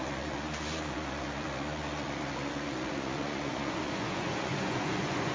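Steady hum of hog barn ventilation fans running, with a single short click about half a second in.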